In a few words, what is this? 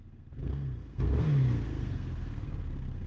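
quad bike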